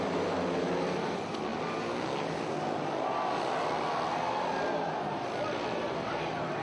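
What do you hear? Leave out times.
Speedway motorcycles racing: several 500cc single-cylinder methanol engines run hard together, their pitch rising and falling as the bikes come round and pass.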